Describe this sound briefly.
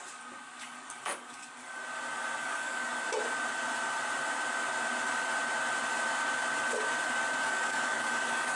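Cleaver chopping through corn cobs on a chopping board.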